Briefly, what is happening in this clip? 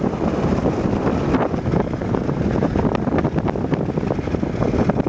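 Wind rushing over the microphone during a fast slide down a snowy run, over the steady scraping of sliding on snow, with many small knocks and bumps throughout.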